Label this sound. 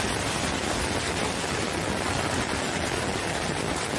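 rain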